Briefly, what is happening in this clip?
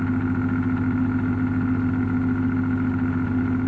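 Microwave oven running: a steady low electrical hum from the transformer and magnetron, mixed with the cooling fan and turntable motor.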